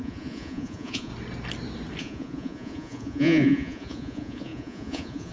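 A person quietly chewing a mouthful of chicken and fried rice, with a few faint clicks, and a short hummed "mm" of enjoyment about three and a half seconds in.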